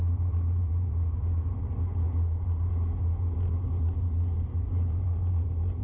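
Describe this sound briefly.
Steady low rumble of a car being driven at steady speed, engine and tyre noise heard from the moving vehicle, with little change in level.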